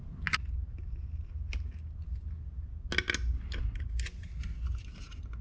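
Small clicks and scrapes of a screwdriver and wires being worked onto the terminal screws of a garage door opener's plastic wall push-button control, with a quick cluster of clicks about two and a half seconds in, over a low steady hum.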